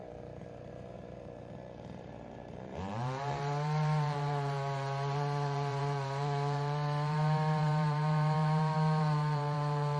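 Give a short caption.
Chainsaw running at full throttle, cutting into logs, its pitch wavering slightly under load.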